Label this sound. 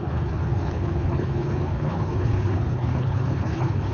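race car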